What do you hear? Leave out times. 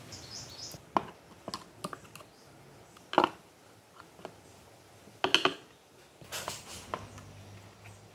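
Metal screwdriver knocking and scraping inside a Honda Dio scooter's plastic air filter box, digging out the crumbled old foam filter.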